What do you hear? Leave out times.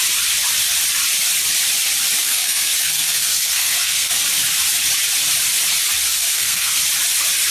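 Water running from a bathroom sink tap over a wet kitten held under the stream, with a faint steady whistle-like tone.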